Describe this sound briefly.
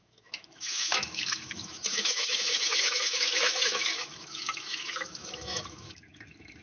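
Water running from a tap into a sink, turned on and off several times.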